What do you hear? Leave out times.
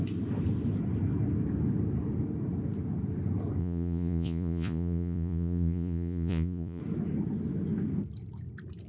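Kayak paddle strokes: water dripping and splashing off the paddle blades over a low rumble.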